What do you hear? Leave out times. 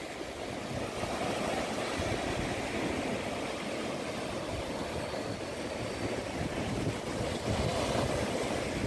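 Small waves breaking and washing up on a sandy beach.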